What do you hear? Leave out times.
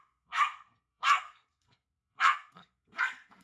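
West Highland white terrier barking.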